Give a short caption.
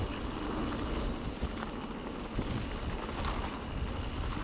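Wind buffeting the microphone of an action camera on a moving mountain bike, with rolling noise and scattered knocks from the bike over the trail.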